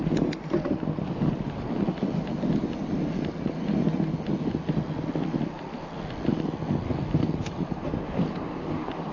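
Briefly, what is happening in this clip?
Wind buffeting the microphone of a camera on a moving fat bike, mixed with the rumble of its wide tyres rolling on packed snow; the noise swells and dips unevenly.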